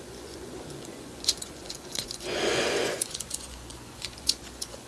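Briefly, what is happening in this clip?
Small steel parts inside a Ruger Mark IV Target pistol's grip frame clicking and scraping as the hammer, sear, trigger bar and spring are worked into place by hand. There are many light clicks throughout and a few short, soft rushing sounds between them.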